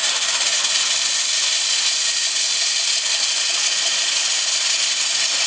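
Steam shovel working, its engine giving off a steady hiss of escaping steam as it digs into the dirt and hoists a full bucket.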